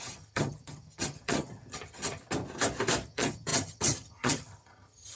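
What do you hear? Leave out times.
Hand tool working wood: quick runs of short scraping, rubbing strokes, such as a plane or rasp makes cutting a bevel on a wooden plank.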